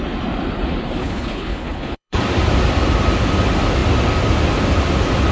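New York City subway train noise: a steady rumble that cuts out abruptly just under two seconds in. It is followed by a louder, deeper rumble with a faint steady tone running through it.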